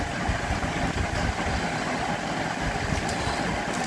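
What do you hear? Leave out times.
Steady low rumble of background noise.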